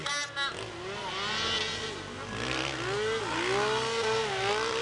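Race-prepared Piaggio Ape three-wheeler's small engine revving hard under racing load, its pitch rising and falling several times and then climbing and holding high over the second half.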